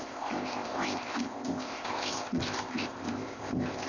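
A spatula stirring and tossing sauce-coated spaghetti in a pan: wet squelching and light scraping in irregular strokes, the loudest about two and a half and nearly four seconds in.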